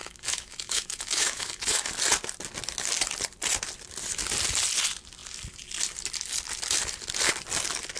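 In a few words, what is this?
foil wrapper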